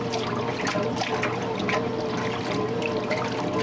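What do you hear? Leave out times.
1968 Kenmore 900 Series top-loading washer agitating a load: water sloshing and splashing in the tub over the steady hum of the motor and drive, with a tone that wobbles up and down in an even rhythm.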